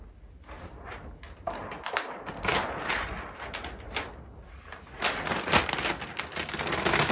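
Protective plastic film being peeled off the glossy screen of an LG G4 OLED TV. It crinkles and crackles, starting as scattered snaps and building to a steady dense crackle from about five seconds in.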